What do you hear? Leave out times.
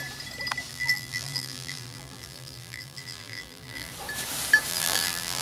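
Small bell on a hunting dog's collar clinking irregularly as the dog moves through cover.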